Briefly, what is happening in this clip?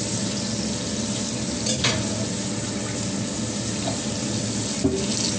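Minced-beef, egg and onion patties sizzling steadily as they shallow-fry in oil in a stainless wok, with a few short scrapes and taps of a spatula against the pan as they are turned.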